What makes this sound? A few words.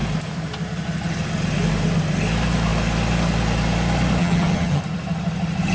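jeep engine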